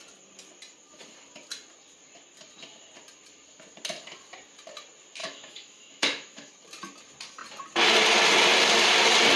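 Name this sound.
blender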